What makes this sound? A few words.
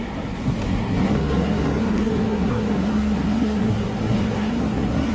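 engine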